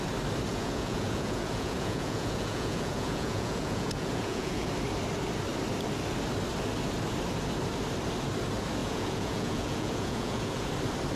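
River water rushing over rocks and a small cascade: a steady, even rush.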